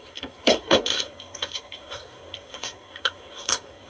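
Mouth noises from sucking on a Warheads sour hard candy: irregular wet clicks and lip smacks, with two sharper clicks close together just under a second in.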